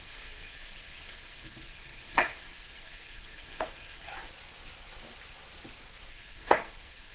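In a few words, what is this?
knife chopping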